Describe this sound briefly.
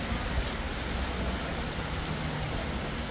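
Heavy rain pouring onto a paved street, a steady hiss with a low rumble of traffic underneath.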